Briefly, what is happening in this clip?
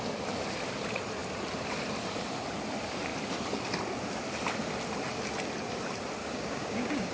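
Steady rush of a shallow, fast-flowing river, with small splashes and sloshing from hands groping in the water among grass at the bank.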